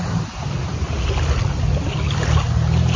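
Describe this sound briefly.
Rubber rain boots sloshing and splashing through shin-deep floodwater, with wind on the microphone.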